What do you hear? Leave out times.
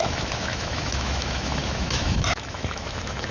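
Fish curry bubbling in a metal pot over a wood fire, with scattered crackles and clicks.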